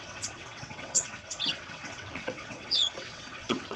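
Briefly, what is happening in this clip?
Scarlet-headed flowerpecker (kemade) giving about a dozen short, sharp, high chirps at irregular intervals, some dropping quickly in pitch.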